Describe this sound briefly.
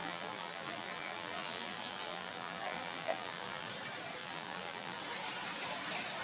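Steady high-pitched insect chorus, a continuous shrill trill with a lower pulsing buzz beneath it, unchanging throughout.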